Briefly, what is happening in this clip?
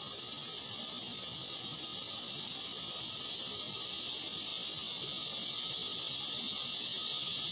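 Steady high-pitched hiss that swells and eases slightly in level, with no distinct calls or knocks.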